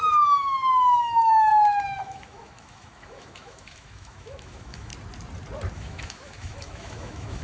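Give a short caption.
A burning RV, the fire crackling and popping steadily.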